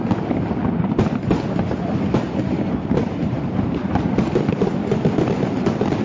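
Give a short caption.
Fireworks barrage.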